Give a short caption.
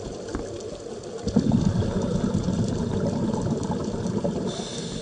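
Scuba breathing underwater.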